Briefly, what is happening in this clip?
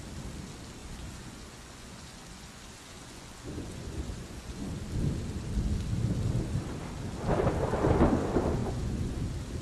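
Thunderstorm: several long rolls of thunder rumbling low, one after another, over a steady hiss of rain.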